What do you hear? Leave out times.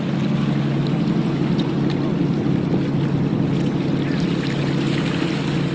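A boat's engine running steadily with a low, even drone, over the rush of fast-flowing floodwater.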